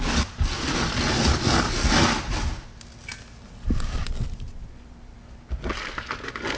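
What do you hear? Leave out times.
Hands crushing and rubbing dry, crumbled sand-and-cement block: gritty, grainy rustling in several spells.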